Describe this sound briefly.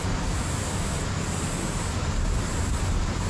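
Steady outdoor background hiss with no animal calls standing out.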